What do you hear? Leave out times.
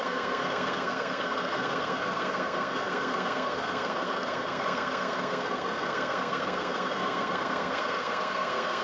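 Lodge and Shipley manual metal lathe running under power while turning a high-carbon steel hex bar with a carbide insert: a steady machine whine with cutting noise.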